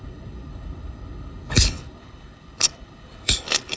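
NRiggi Jersey prototype flipper folding knife being flicked on its detent: two sharp metallic snaps about a second and three-quarters apart, with a faint tick between them, as the blade fires out and locks up.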